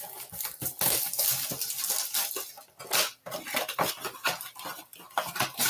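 A 2023 Bowman Baseball blaster box being opened and its cellophane-wrapped packs pulled out: crinkling plastic and scraping cardboard, with sharp cracks about a second in and again about three seconds in.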